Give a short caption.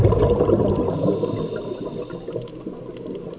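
Scuba diver breathing through a regulator underwater.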